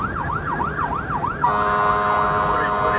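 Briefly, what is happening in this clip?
Fire truck siren in a rapid yelp.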